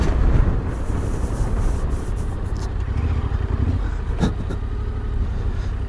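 Yamaha Ténéré 700's parallel-twin engine running at low revs as the motorcycle rolls slowly over sand and slows to a stop, with a low rumble that fades as it comes to idle. A single sharp click about four seconds in.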